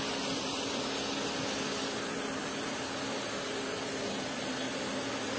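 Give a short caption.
Diesel engine of a mobile crane running steadily under load while it lifts a concrete bridge girder.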